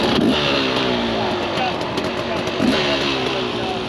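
Dirt bike engines idling, with one throttle blipped twice, about two and a half seconds apart, each rev dropping back slowly in pitch.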